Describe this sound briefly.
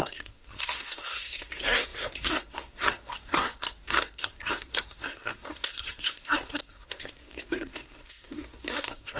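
Close-miked eating.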